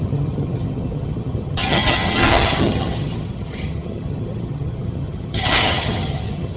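Heavy construction machinery: an engine running low and steady, with two loud bursts of hissing, one about one and a half seconds in lasting about two seconds and a shorter one near the end.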